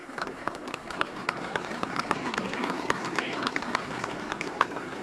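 Scattered applause from a crowd, individual claps thinning out near the end.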